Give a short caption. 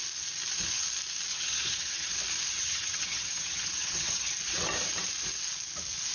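Spinach sizzling steadily as it wilts in a non-stick frying pan, stirred with rubber-tipped tongs, with a few light knocks of the tongs against the pan.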